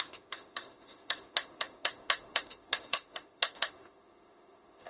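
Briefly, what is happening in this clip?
Kitchen knife chopping ham finely on a wooden cutting board.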